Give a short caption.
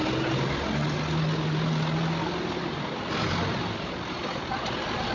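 Diesel truck engine running steadily.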